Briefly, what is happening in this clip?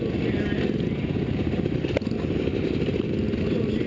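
Flat-track motorcycle engines idling, the nearest one close to the microphone.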